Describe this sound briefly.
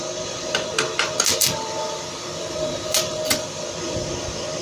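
Sharp metallic clicks and taps in small clusters as metal parts are handled.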